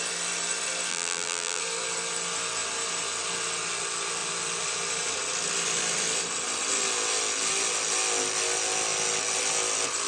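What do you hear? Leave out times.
Jig Saw Jr. toy electric scroll saw running steadily as thin strips of wood are pressed down and fed through its blade. Its sound shifts several times as the cut goes on.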